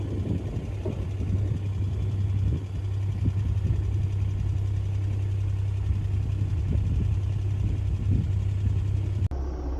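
Farm tractor's diesel engine running steadily at idle, a loud low hum. About nine and a half seconds in, the sound cuts to the same kind of engine hum heard from inside the tractor cab, slightly lower in pitch.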